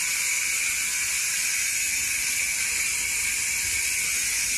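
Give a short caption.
Electric angle grinder with a cutting disc running steadily while cutting along a concrete edge: a continuous high-pitched grinding hiss.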